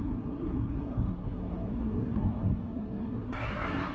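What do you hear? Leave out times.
Stage 2 remapped Audi RS3's turbocharged five-cylinder engine through a sports exhaust.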